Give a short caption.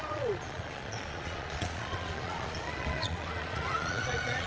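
Busy indoor volleyball hall: overlapping voices from players and spectators.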